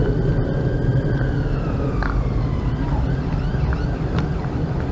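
An emergency vehicle's siren wailing, its pitch slowly rising and falling, over a steady low rumble. A few short sharp ticks come through in the second half.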